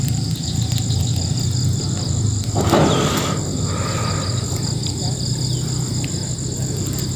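Steady high-pitched chorus of insects, crickets or cicadas, chirring without pause, with one short louder sound about three seconds in.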